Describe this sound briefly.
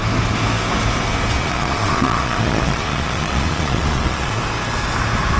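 Steady low hum and rumble of street background noise, like traffic, with a few faint small knocks.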